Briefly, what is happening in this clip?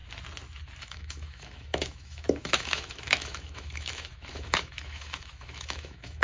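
Pink-dyed gym chalk being crushed: irregular crunching and crumbling, with a sharper snap now and then.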